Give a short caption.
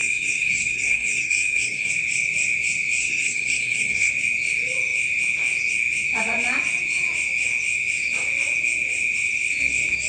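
Night chorus of crickets.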